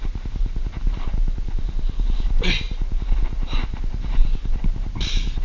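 Low, irregular rumbling of wind buffeting the microphone, with a few short, heavy breaths from a climber labouring on steep rock, about three seconds apart.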